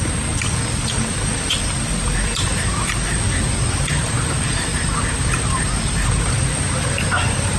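Roasted shrimp shells crackling and snapping as they are peeled apart by hand: irregular crisp clicks every half second to a second, over a low steady rumble.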